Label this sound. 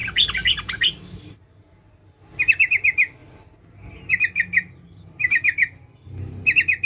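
bulbul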